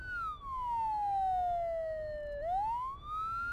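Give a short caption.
Ambulance siren.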